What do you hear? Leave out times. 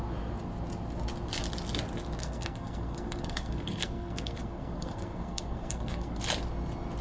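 Foil trading-card packs (2021 Upper Deck Goodwin Champions) torn open and crinkled by hand, in short bursts with pauses between.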